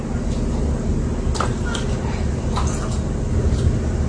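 A few faint, short plastic clicks and taps from a personal blender cup and its white blade base being handled, over a low steady hum; the blender motor is not running.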